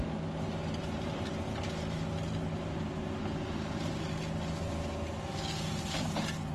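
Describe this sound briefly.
Cat 304 mini excavator's diesel engine running steadily under working load while it digs and swings gravel.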